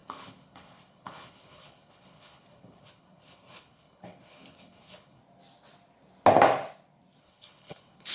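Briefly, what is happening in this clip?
Raw marinated chicken wings being tipped from a plastic container and spread by a gloved hand on a foil-lined baking tray: scattered crinkles of aluminium foil, soft wet slaps and light knocks.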